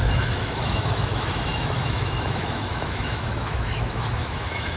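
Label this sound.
vehicle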